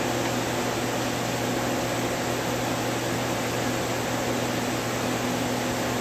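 CNC lathe idling, not cutting: a steady hum with a constant fan-like hiss.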